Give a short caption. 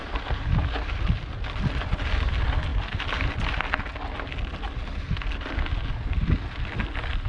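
Mountain bike rolling over a rugged dirt and gravel trail, its tyres crunching and crackling on loose stones, with wind buffeting the microphone.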